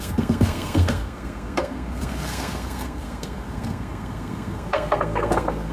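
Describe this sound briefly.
Handling noises from a benchtop bandsaw being lifted out of its cardboard box and polystyrene packing: scattered knocks and scrapes.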